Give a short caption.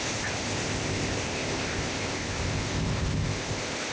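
Sea surf breaking on the shore with wind buffeting the microphone.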